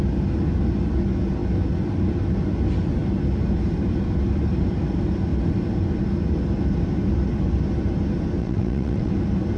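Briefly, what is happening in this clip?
Cabin noise of a Boeing 737-800 taxiing, its CFM56-7B engines running at taxi power as a steady low rumble.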